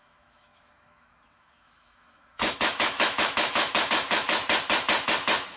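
A rapid, even string of loud sharp bangs, about seven a second, starting a little past two and a half seconds in and lasting about three seconds.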